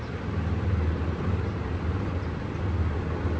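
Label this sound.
cat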